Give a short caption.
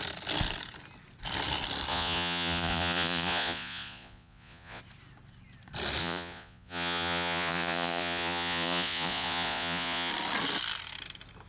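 Electric fillet knife running in bursts as it cuts crappie fillets. There are short runs early on.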